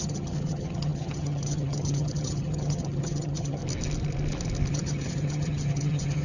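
A bicycle loaded with camping gear rolling along at riding speed: a steady low rumble from the tyres and the ride, with fast, light rattling clicks from the bike and its load.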